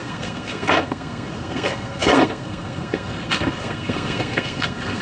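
Packaging being handled by hand: a sharp click about half a second in, a short scrape a second or so later, then a few faint taps.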